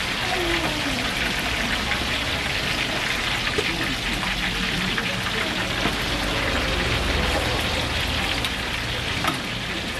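Battered squid deep-frying in a wide pan of hot oil: a steady sizzling hiss, with one sharp click near the end.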